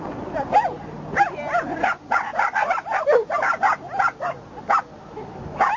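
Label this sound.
dog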